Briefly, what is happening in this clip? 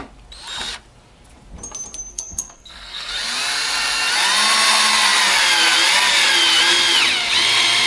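Harbor Freight half-inch hammer drill driving long wood screws into 2x4 lumber. It gives a few short trigger taps.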